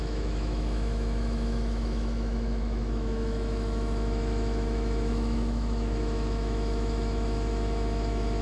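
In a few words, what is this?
excavator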